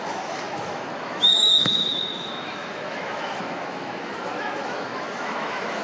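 Referee's whistle giving one short, steady, high blast about one and a half seconds in, stopping the wrestling on the mat. Gym crowd chatter runs underneath.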